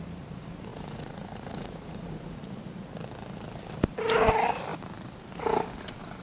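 Small domestic cat purring steadily and faintly, close to the microphone. A click about three and a half seconds in starts a short burst of louder noise, and a smaller one follows about a second later.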